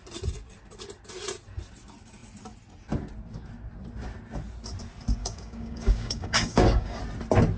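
Hands pinning the cavity of a raw whole duck shut with a wooden skewer in a stainless-steel bowl: scattered small rustles and clicks of skin and skewer, with a sharper knock about six and a half seconds in and another about a second later.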